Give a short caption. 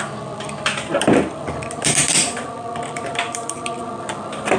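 Irregular clicks, taps and rustles of a TV power cord and its plug being handled.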